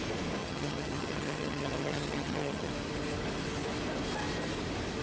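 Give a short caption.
Empty Norfolk Southern coal cars rolling past close by: a steady, loud rumble and clatter of steel wheels on the rails.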